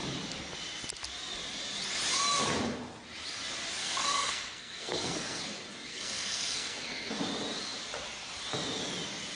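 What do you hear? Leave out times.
Scale model car's electric motor whining as it drifts on a parquet floor, the pitch rising and falling over and over with the throttle, mixed with tyre scrub.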